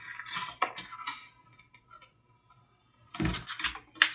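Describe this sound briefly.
Sheet of letter-size printer paper rustling and crinkling as it is folded and creased into a paper-airplane wing, with hands sliding and pressing on the paper and cutting mat. Faint.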